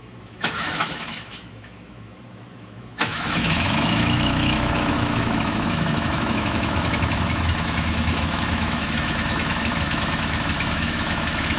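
Honda 5 hp four-stroke single-cylinder outboard being pull-started: a short burst of cranking about half a second in, then it catches a little after two and a half seconds in, revs briefly and settles into steady idling. It starts within a couple of pulls, better than before its carburetor was cleaned and spark plug checked.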